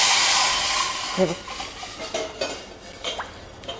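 Chickpea cooking water poured into a steel pot of hot ghee tempering (phodni) with garlic, chilli and cumin, giving a loud sudden sizzle that fades away over a couple of seconds.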